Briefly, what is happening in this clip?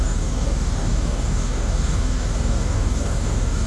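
Helicopter in flight: engine and rotor running with a steady, loud low drone.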